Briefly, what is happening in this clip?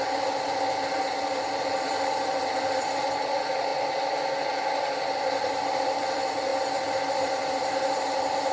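Machine spindle running steadily as a small drill bit cuts into the steel smoke box plate, a constant hum with the grind of the cut.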